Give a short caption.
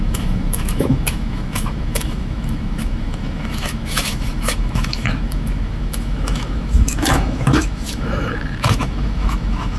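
Mostly near silence, with faint clicks of tiny metal chain and jewelry wire cutters being handled.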